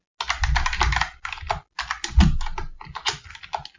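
Rapid typing on a computer keyboard: two runs of quick keystrokes with a brief pause about two seconds in.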